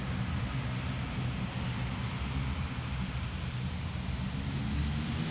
Lakeshore Ave, Toronto, ON, Canada - Two planes
Starts with crickets; later two DeHavilland Dash 8 aircraft take off in rapid succession.
Ontario, Canada